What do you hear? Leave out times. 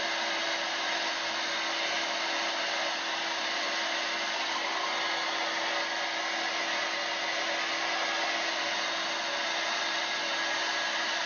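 Handheld hair dryer blowing on damp hair: a loud, steady rush of air with a constant motor hum underneath.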